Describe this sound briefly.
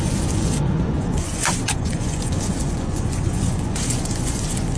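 Steady low hum inside a car cabin, with sharp plastic clicks from a clear takeaway food tub being handled.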